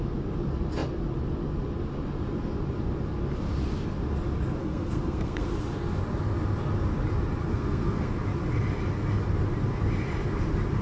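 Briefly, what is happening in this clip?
Class 350 electric multiple unit pulling into the platform, with a shifting whine from its motors and brakes as it slows.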